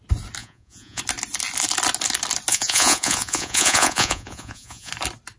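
Foil wrapper of a 2019 Panini Contenders football card pack being torn open and crinkled by hand: a crackling rustle that starts about a second in and stops about five seconds in.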